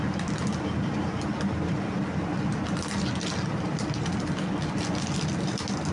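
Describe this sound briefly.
Plastic chocolate-bar wrapper crinkling and crackling as fingers tear it open and peel it back from the bar.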